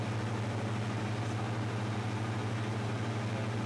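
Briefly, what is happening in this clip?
Cessna 172's diesel aero engine and propeller running steadily in flight, a loud low drone.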